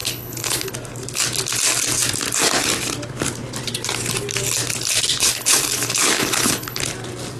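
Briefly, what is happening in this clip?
Foil trading-card pack wrappers being torn open and crinkled by hand, in repeated irregular bursts. A faint steady low hum runs underneath.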